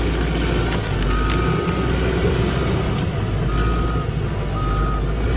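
Crawler bulldozer's diesel engine running steadily under load as it pushes against a large evergreen tree, with its backup alarm beeping three times, about one, three and four seconds in.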